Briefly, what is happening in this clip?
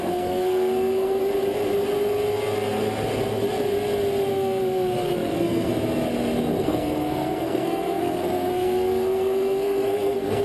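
Limited late model race car's V8 engine heard from inside the cockpit at racing speed.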